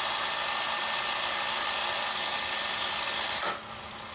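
Solberga drill press running steadily in gear at 307 rpm spindle speed, with a steady gear hum. About three and a half seconds in, a sharp click as the switch is thrown, after which the machine runs on much quieter.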